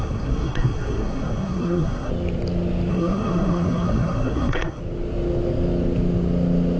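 An engine running steadily with a low, even hum. Two sharp knocks come through, one about a second in and a louder one near five seconds.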